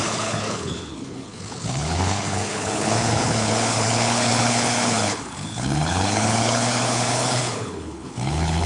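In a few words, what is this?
backhoe loader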